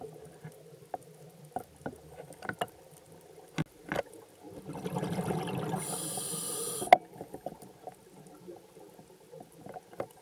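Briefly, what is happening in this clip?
A scuba diver's exhaled breath bubbling out of the regulator, heard underwater.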